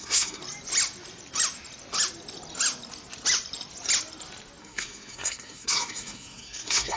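A toddler's squeaky sandals chirping with each step as she walks on concrete: short, high squeaks repeating evenly, about one every half second or so.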